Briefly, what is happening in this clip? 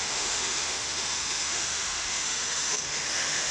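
Kubota compact tractor's diesel engine running as it works a front-end loader, its engine speed shifting up and down several times.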